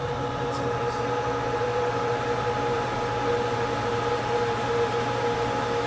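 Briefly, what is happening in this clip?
BGA rework station's cooling fans running steadily in its automatic cooling mode after reflow, a rushing air noise with a low hum and a steady whine.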